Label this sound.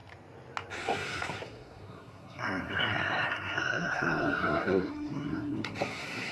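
rooster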